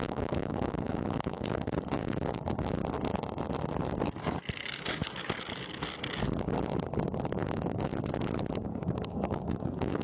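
Wind rushing over a handlebar-mounted camera's microphone on a moving bicycle, mixed with the low running of buses in close traffic. About four and a half seconds in, a high whine sounds over the noise for about two seconds.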